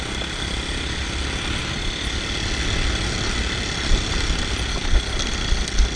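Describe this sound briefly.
Quad bike (ATV) engine running while riding over a rough dirt track, mixed with heavy wind rumble on the microphone.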